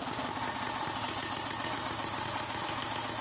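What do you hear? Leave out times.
A mini bike's small single-cylinder engine starts and runs.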